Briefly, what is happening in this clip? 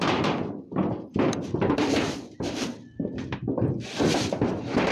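Clay roof tiles being shifted by hand, scraping and knocking against one another in a dense run of clunks and rubbing, with a few short pauses.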